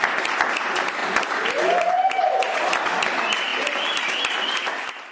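Audience applauding, with a single rising-and-falling cheer from someone about two seconds in; the applause fades out at the end.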